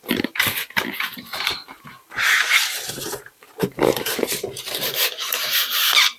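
Cardboard rubbing and scraping as a snug cardboard box is forced into its cardboard sleeve, with scattered light knocks and taps and one sharper tap near the end. The tight fit makes it a struggle.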